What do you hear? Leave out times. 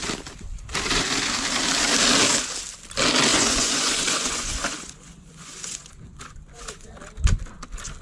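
Plastic leaf rake dragged across lawn grass and fallen twigs, stroke after stroke, the twigs crackling.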